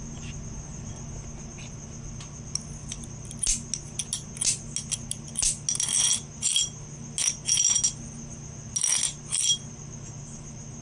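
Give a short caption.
A small metal piece tapped and scraped against a large copper coin marked East India Company one anna 1818: irregular sharp metallic clicks with a brief ring, in clusters over most of the span.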